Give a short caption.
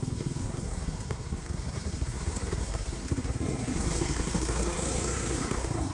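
Trials motorcycle engine running at low revs as the bike is ridden slowly down a forest trail.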